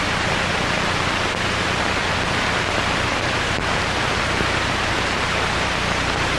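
Steady soundtrack hiss with a faint low hum and two soft clicks, about one and three and a half seconds in: the background noise of an old film's soundtrack with no narration over it.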